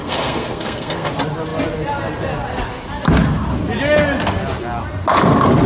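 A bowling ball hitting the pins with one loud crash about three seconds in, followed near the end by a burst of shouting and cheering from the bowlers.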